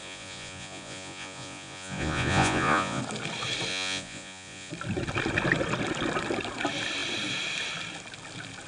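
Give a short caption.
A scuba diver breathing through a regulator underwater: short hissing inhalations alternate with longer gurgling rushes of exhaled bubbles, about five breath cycles at an even pace.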